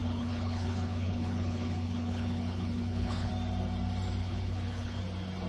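Diesel engine of a concrete pump truck running at a steady speed, a low drone. Its tone shifts slightly about five and a half seconds in.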